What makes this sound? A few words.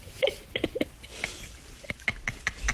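raccoon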